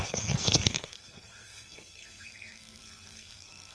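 Loud rustling and crackling of grass and leafy foliage for about the first second, then a quiet outdoor background with a few faint bird chirps.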